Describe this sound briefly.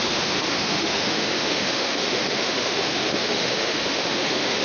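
Stream water rushing down a bare rock slab at the head of a waterfall: a steady, close rush of falling water.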